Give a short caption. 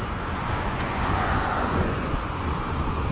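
Continuous vehicle and road noise.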